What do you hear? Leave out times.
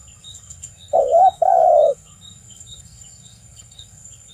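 Spotted dove cooing.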